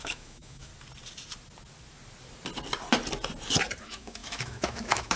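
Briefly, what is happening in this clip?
Crinkling and rustling of the camcorder's white protective wrapping as it is lifted from the box and unwrapped.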